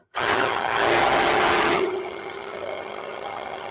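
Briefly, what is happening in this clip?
Corded hammer drill with a 16 mm hammer bit drilling into a tiled wall.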